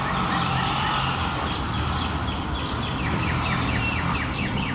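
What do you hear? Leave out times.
Back-yard outdoor ambience.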